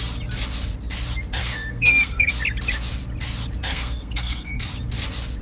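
A small metal trowel scraping and dabbing wet cement in quick repeated strokes, about two or three a second. A bird chirps a few times about one and a half seconds in.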